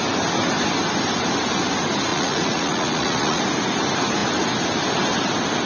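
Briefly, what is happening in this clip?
Loud, steady rush of water spilling through a weir's floodgate and churning into white water below, an even roar with no breaks.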